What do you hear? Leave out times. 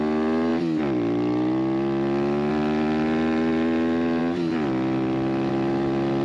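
Apollo RFZ 125cc dirt bike's four-stroke single engine accelerating hard.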